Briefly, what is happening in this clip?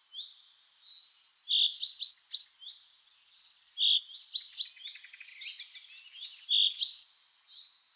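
Small birds chirping and trilling, with a few louder sharp chirps.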